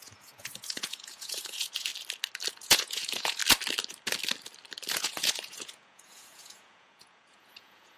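A 2009 Donruss Rookies & Stars football card pack wrapper being torn open and crinkled: a run of crackling and crumpling for about six seconds, with two sharp cracks in the middle, then it dies away.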